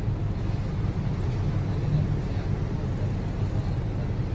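Steady low rumble of a bus's engine and road noise, heard inside the cabin.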